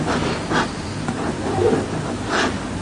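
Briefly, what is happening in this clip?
Stylus tapping and scraping on an interactive whiteboard as lines are drawn.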